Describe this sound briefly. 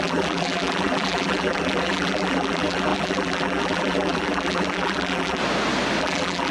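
Steady rain: a constant, even hiss with no single drops, thunder or other events standing out.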